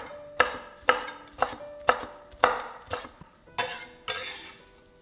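Chef's knife chopping small red chilies on a wooden cutting board: sharp knocks of the blade on the board, about two a second, growing weaker and stopping about four seconds in.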